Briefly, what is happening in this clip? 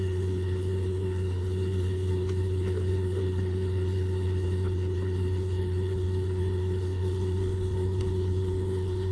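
A steady low machine hum, like an engine running, during TIG welding on stainless steel pipe.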